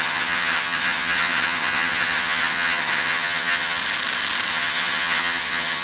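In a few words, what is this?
chainsaw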